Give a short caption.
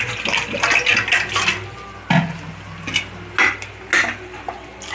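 Steel ladle stirring curry in a stainless steel pressure cooker, clinking and scraping against the pot again and again.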